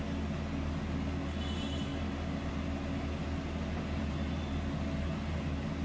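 Steady low mechanical hum, running unchanged, with faint brief high ringing tones about one and a half seconds in and again near the end.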